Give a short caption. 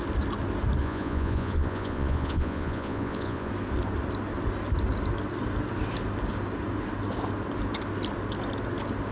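Close-up eating sounds from thick udon noodles in broth: small wet chewing and mouth clicks.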